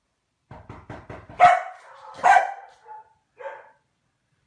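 Komondor barking: a quick run of short faint sounds, then two loud barks just under a second apart, followed by two softer ones and another loud bark near the end.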